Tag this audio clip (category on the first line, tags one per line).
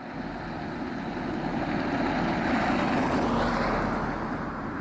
Sound effects > Vehicles
studded-tires
wet-road
asphalt-road
moderate-speed
car
passing-by